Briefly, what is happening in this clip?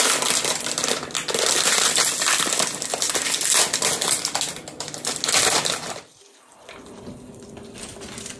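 Plastic instant-noodle packets crinkling in irregular bursts as they are handled and opened, with short pauses between.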